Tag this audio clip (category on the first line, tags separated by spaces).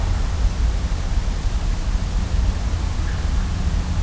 Soundscapes > Nature
meadow nature field-recording alice-holt-forest